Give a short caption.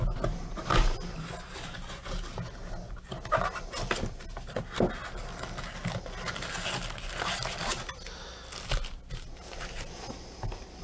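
Cardboard trading-card blaster box being torn open and its packs of cards slid out and handled: faint rustling and scraping, with a few sharp clicks and snaps.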